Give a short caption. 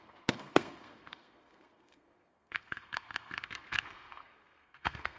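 Aerial firework shells bursting in rapid salvos: sharp bangs in clusters of two to five, each trailing off.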